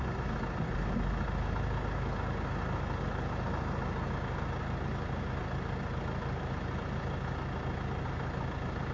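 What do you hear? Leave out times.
Vehicle engine idling steadily at a low hum.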